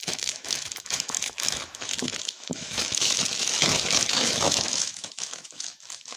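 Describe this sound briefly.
A shipping mailer being handled and pulled open by hand.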